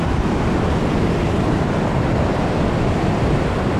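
Steady rushing seaside ambience of wind and surf, with no breaks or separate events.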